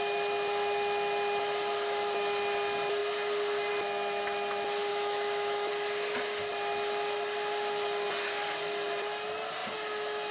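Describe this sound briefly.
Workshop vacuum running steadily with a held whine.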